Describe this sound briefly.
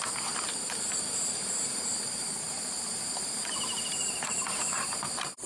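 Steady high-pitched insect chorus, crickets or similar, shrilling in a wet grassy field.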